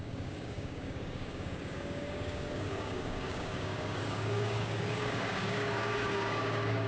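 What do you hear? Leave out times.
A 2017 Toyota Tacoma TRD Off-Road pickup's engine working as it drives through soft sand, its pitch rising and falling with the throttle.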